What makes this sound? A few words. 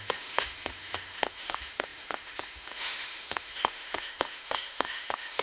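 footsteps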